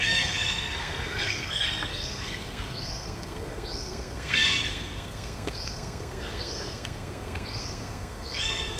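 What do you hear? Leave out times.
Birds calling.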